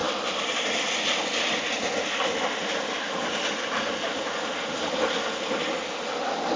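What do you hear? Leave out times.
Small waterfall cascading over rocks, a steady rush of falling and splashing water.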